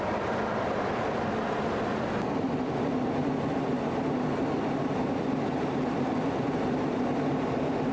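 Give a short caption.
Steady loud roar of airflow and jet engines inside the cockpit of a Boeing 707-based jet flying close behind a tanker.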